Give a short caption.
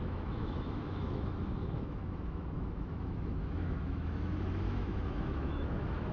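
Motorcycle riding in city traffic: a steady mix of the bike's engine, wind on the microphone and surrounding traffic.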